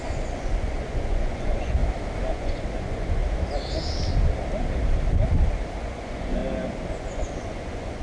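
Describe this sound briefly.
Outdoor ambience.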